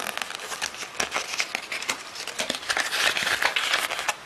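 A paper instruction leaflet being handled and unfolded: irregular crisp rustles and crackles of paper that die away near the end.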